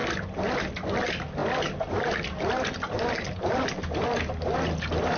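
Brastemp Ative! BWP11 top-loading washing machine agitating a load in soapy water during its wash stage. The water sloshes and swishes in a steady rhythm of about two strokes a second, and with each stroke a motor whir rises and falls in pitch as the agitator reverses.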